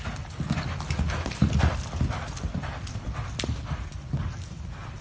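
A horse's hooves clip-clopping: an irregular run of thuds and clicks, loudest about one and a half seconds in.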